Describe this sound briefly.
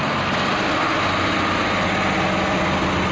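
DAF tractor unit pulling a Schmitz tipper trailer driving past close by: its diesel engine runs steadily under the sound of tyres on the road.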